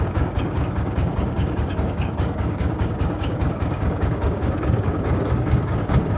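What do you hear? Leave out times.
Motorized sugarcane juice crusher running steadily, its rollers crushing cane stalks with dense crackling over the machine's drone.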